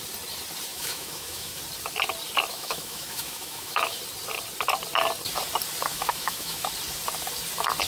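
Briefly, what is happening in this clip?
Irregular light taps and clinks from handling cut bass pieces and a utensil or container while salting them, some with a short ringing tone.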